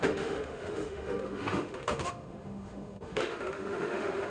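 Skateboard rolling with a steady wheel rumble, broken by three sharp clacks of the board striking, about a second in between each.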